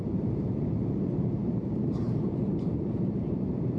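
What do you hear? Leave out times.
Steady cabin noise of a jet airliner in flight, heard inside the cabin from a window seat over the wing: the engines and rushing air blend into one constant low drone.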